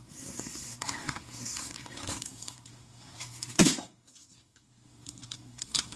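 Plastic clicks, creaks and crackles from a computer mouse being handled and pried at by hand to get the scroll wheel out, with one loud thump about three and a half seconds in.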